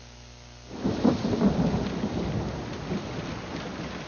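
A rumble of thunder that breaks in about a second in and slowly rolls away, over steady rain.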